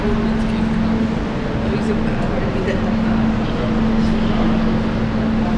Graz, Hauptbahnhof - station walking
walking around Graz main station at Friday night
(Sony PCM D50, Primo EM172)
31 January 2020, 23:05